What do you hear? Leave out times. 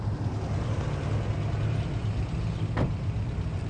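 Steady low mechanical rumble of an elevator.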